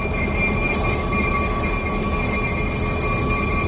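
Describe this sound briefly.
Diesel-hauled freight train approaching, its locomotive and wheels making a low rumble that grows steadily louder.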